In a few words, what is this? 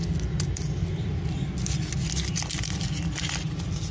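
candy wrapper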